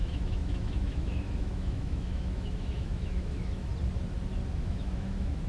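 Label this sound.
birds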